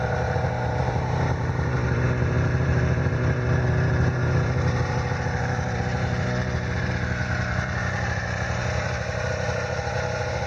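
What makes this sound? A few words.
snowmobile engine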